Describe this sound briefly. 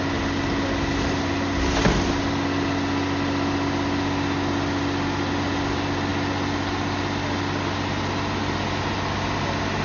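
Scania L113CRL bus's rear-mounted 11-litre six-cylinder diesel idling steadily, heard from inside the saloon.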